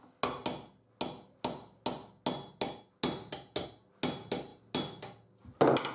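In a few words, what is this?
hammer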